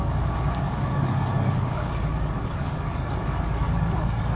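Autosan Sancity 12 LF city bus heard from inside the passenger cabin while driving: a steady low engine drone with road noise. The engine note rises slightly about three and a half seconds in.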